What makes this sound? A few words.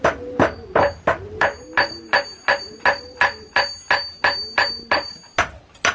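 hammer on anvil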